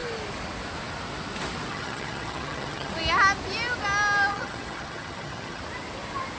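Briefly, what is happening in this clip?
Steady rush of water running down a water slide and splashing into its run-out, in an indoor water park.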